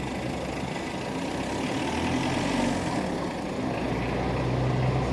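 A motor vehicle engine running low and steady amid street noise, the low hum growing a little louder near the end.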